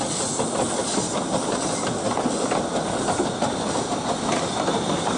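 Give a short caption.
Heywood 0-4-0 tank steam locomotive 'Katie' pulling away with its train.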